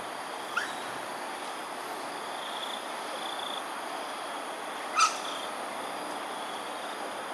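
Smooth-coated otters giving two short, high squeaky chirps that sweep upward in pitch, about four seconds apart, the second louder, over a steady background hiss.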